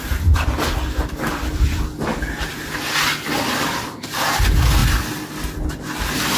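Repeated rubbing or scraping strokes, roughly one a second, with a low rumble about four and a half seconds in.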